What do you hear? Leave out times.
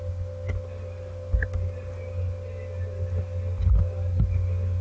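Steady electrical hum with a steady higher tone above it, broken by a few scattered clicks and soft thumps from a computer keyboard and mouse as a value is typed in.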